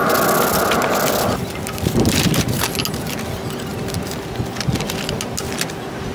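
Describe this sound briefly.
Wooden craft pieces clicking and knocking as they are handled and set down on a tiled tabletop and paper.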